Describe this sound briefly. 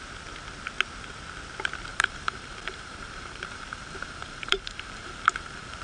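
Rain: irregular sharp ticks of raindrops striking the camera's waterproof housing, mostly faint with a few much louder hits, over a faint steady hiss.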